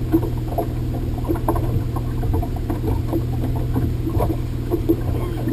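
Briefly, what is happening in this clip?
A boat's motor humming steadily, with water lapping and slapping against the hull in many small irregular splashes.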